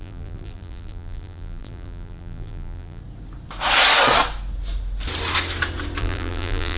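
Light handling sounds of cereal pieces being pressed onto cookie dough on parchment paper, then a brief loud paper-like rustle about halfway. After that comes a steady low hum with a rustling scrape, and a single sharp clink near the end as a metal baking sheet goes onto an oven rack.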